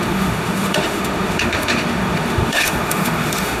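Three light clicks and taps from a car stereo head unit's sheet-metal chassis and plastic parts being handled during reassembly, the third the loudest, over a faint steady low hum.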